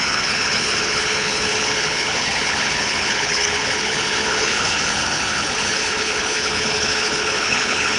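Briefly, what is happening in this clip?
Electric motors and hydraulic pump of a 1:14.5 scale RC excavator and RC tracked loader whining as they work.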